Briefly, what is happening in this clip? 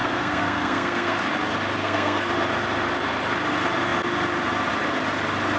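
Twin-shaft shredder running with a steady motor hum.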